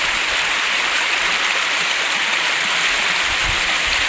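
Steady, even hiss of water noise with no distinct splashes or knocks.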